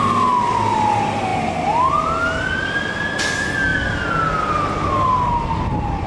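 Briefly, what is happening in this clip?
Emergency vehicle siren wailing.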